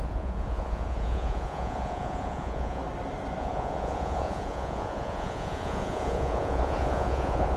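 Steady low rumbling background noise with a hiss over it, growing a little louder near the end.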